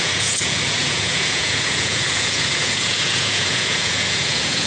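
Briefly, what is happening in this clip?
Steady outdoor background hiss, high and even.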